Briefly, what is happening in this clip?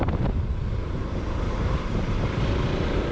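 Bajaj Pulsar NS200's single-cylinder engine running while riding.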